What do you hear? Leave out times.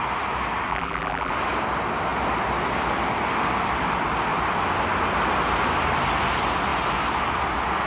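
Continuous traffic noise of a busy motorway: cars, vans and articulated lorries passing at speed, mostly tyre noise, swelling a little as nearer vehicles go by.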